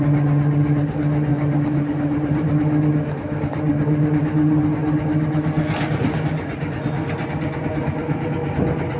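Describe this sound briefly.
Motor vehicle driving at steady road speed: a steady low engine hum with a droning tone above it, over road and wind noise.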